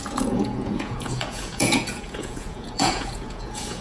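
Two light, sharp clicks about a second apart over quiet room sound.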